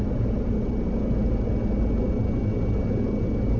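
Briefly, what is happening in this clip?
Helicopter engine and rotor noise heard from on board.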